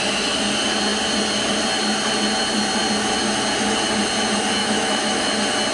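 Electric stand mixer running, beating butter and sugar in a stainless steel bowl: a steady motor whine that rises slightly in pitch in the first half-second, then holds level over a whirring hum.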